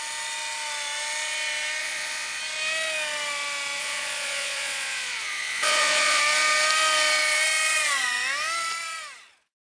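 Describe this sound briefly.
Converted Graupner Koala RC model helicopter, with a single fixed-pitch main rotor and a tail rotor, flying with a high, steady whine. The pitch dips and rises as the rotor speed changes with the throttle.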